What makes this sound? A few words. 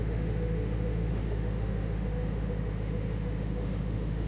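car engine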